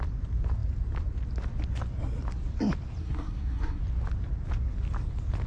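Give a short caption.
Footsteps of a person walking on a paved path, a steady run of light steps over a constant low rumble.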